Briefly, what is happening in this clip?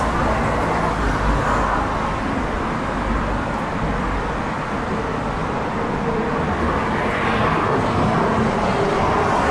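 Road traffic.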